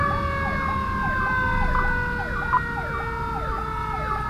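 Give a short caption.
Mechanical Federal Q siren on a 1996 Spartan/Darley fire engine winding down, its scream falling slowly and steadily in pitch.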